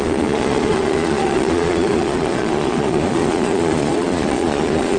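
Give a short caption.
Autorack freight cars of a CSX train rolling past, a steady, loud rumble of steel wheels on rail that holds without a break.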